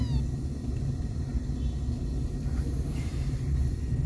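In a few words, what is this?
kitten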